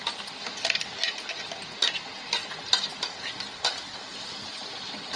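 A metal spoon scraping and tapping in irregular clicks against a nonstick pot as ginger-garlic paste is stirred into onions frying in oil, over a steady low sizzle. The sizzle gets louder near the end.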